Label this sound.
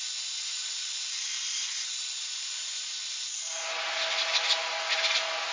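belt grinder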